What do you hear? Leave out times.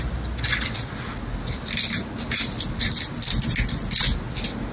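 Papery crow garlic (wild onion) bulbil heads rustling as they are pulled apart by hand, in many short, crisp bursts.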